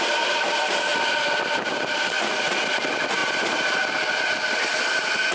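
Odakyu commuter electric train moving through the station: a steady running rumble with several high, steady whining tones held over it.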